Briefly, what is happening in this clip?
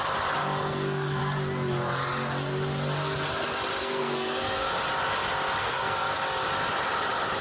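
Car engine held at high revs during a burnout, rear tyres spinning and screeching on the asphalt.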